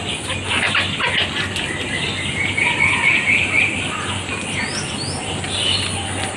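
Hens feeding on rice grains, with a quick run of four sharp pecking taps about a second in. Birds chirp over a faint steady background hum.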